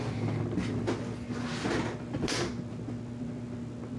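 A few light knocks and clicks of small objects being handled, the sharpest about two and a half seconds in.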